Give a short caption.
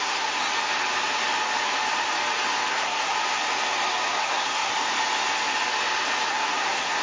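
Handheld hair dryer running steadily, a constant rush of air with a faint whine, blowing hot air on a phone's front glass to soften the adhesive.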